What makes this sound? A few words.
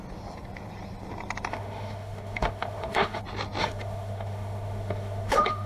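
airsoft rifle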